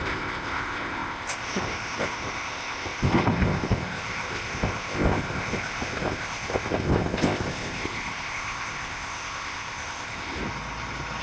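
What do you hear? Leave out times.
Caterpillar 14G motor grader's six-cylinder diesel engine running steadily as the grader works a gravel pad, with several short louder rushes of noise over it.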